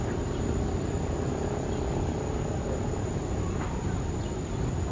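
Steady high-pitched insect chirring, like crickets or cicadas, over a low steady rumble.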